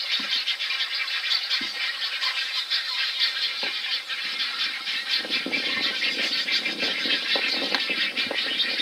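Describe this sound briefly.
Nesting colony of great egrets calling: a dense, continuous rattling chatter from the nests.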